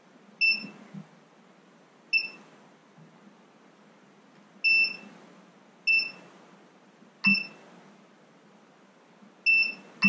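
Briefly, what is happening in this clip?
Multimeter continuity beeper giving about eleven short, high-pitched beeps at irregular intervals, each opening with a light click, as the outboard's throttle and spark-advance linkage is worked back and forth and the contact closes and opens.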